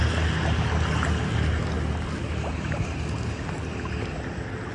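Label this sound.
wind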